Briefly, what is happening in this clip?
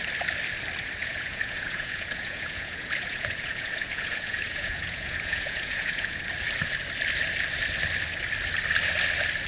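Small waves lapping and washing over a pebble beach, a steady wash of water.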